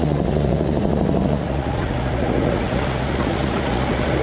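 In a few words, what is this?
truck engine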